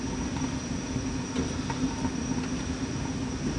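Steady low rumble of a lit gas cooker burner heating a flat griddle plate, with a few faint taps as wooden kebab skewers are laid down on the plate.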